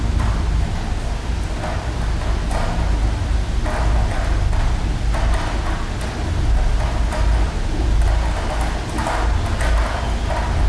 while windows are open, Maribor, Slovenia - closed windows, raindrops